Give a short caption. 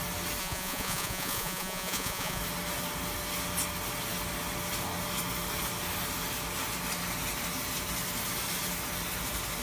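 Handheld compressed-air blow gun hissing steadily as it blows off freshly milled aluminum parts, with a few short ticks.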